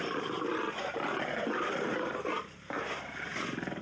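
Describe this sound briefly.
Two male lions fighting, roaring in rough bursts.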